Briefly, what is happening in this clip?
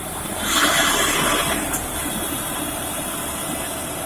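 Horizontal directional drilling rig running steadily.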